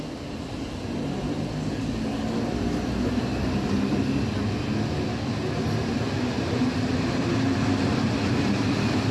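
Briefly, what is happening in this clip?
Old Dutch 'Hondekop' (NS Mat '54) electric multiple unit pulling out and rolling past.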